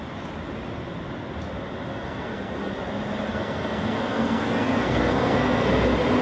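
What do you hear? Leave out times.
A tram passing close by.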